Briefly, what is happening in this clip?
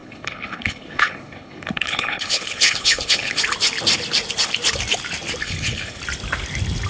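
Water pouring over a fish as it is scrubbed with a plastic brush.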